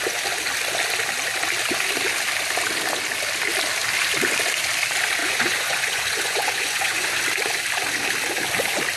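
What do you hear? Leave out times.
Light rain falling.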